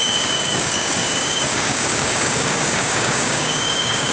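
Indoor ice rink ambience during play: a steady, even hiss of arena noise. Two long, high, steady tones sound over it, one lasting about a second and a half at the start and another starting about a second before the end.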